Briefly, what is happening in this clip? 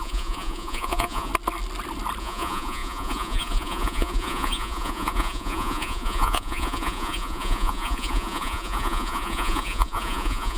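Bicycle being ridden along a path, with wind buffeting the microphone in a steady low rumble over tyre noise and frequent small clicks and rattles from the bike.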